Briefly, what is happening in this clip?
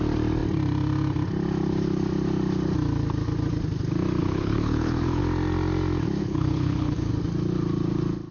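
Honda ATC185S three-wheeler's single-cylinder four-stroke engine running while being ridden, its note rising and falling as it is revved.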